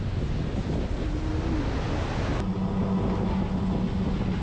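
Wind buffeting the microphone with a heavy low rumble. About halfway through, the sound changes abruptly to a steady low hum.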